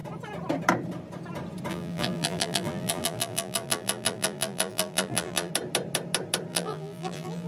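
Rapid, even metal-on-metal tapping, about six light strikes a second, from a hammer driving a punch against the end nut of a truck's hydraulic cylinder. One louder knock comes about half a second in.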